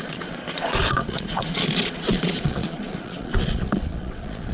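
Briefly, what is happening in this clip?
Stick probing down a mud crab burrow: irregular scrapes and sharp clicks of wood against earth and mangrove twigs.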